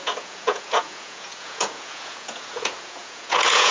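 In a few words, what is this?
knitting machine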